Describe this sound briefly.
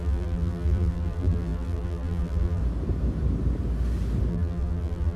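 Wind buffeting the microphone on the open bow deck of a moving ferry: a steady low rumble.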